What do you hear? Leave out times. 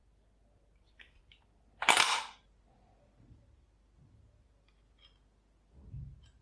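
Restored Cod cartridge-fired nail gun being fired several times, each shot a sharp bang that drives a nail into a board, with smaller clicks and clacks of the gun being handled between shots.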